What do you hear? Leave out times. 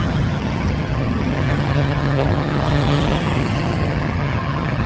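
Road traffic: cars passing on a city street, a steady rumble of engines and tyres.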